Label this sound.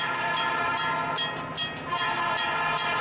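train horn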